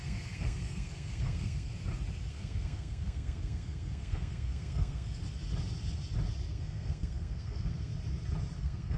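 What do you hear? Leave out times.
Heritage railway passenger coaches rolling past at low speed.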